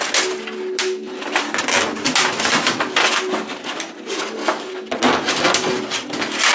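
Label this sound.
stove pipe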